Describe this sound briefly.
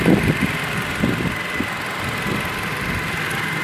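A warm Toyota Tacoma pickup engine idling steadily under the open hood.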